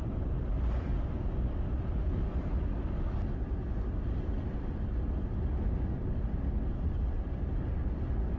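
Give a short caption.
A car driving at road speed, heard from inside the cabin.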